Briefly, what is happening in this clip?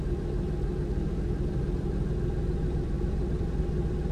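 Steady low drone of engines idling.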